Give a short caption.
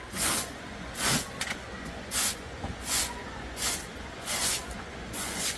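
Short straw hand broom sweeping a wet concrete floor.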